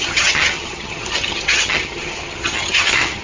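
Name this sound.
water splashing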